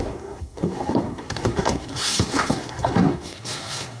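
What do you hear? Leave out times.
Plastic front bumper and grille trim of a BMW X5 being pressed and worked back into place by hand.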